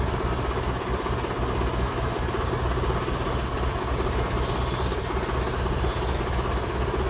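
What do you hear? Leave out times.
Kubota DC60 combine harvester's diesel engine running steadily.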